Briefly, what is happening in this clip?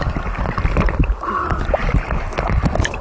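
Seawater sloshing and gurgling around a camera in a waterproof case bobbing at the surface, with frequent sharp knocks and clicks as water slaps the housing, heard from inside the case.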